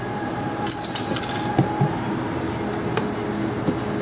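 A steady mechanical hum from refrigeration service equipment. About a second in comes a short, sharp hiss of under a second, and a few light metal clinks follow.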